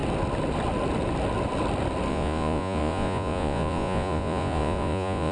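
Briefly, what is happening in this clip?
Steady, loud rush of wind and tyre noise from a carbon high racer recumbent bicycle descending at speed, about 50 km/h, with wind buffeting a GoPro's microphone.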